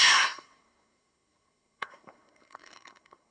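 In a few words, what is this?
firework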